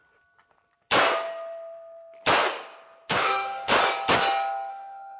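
Five single shots from a 9mm MP5-clone carbine, each followed by a steel target ringing with a clear tone as the round hits. The first comes about half a second in; the last three come in quick succession.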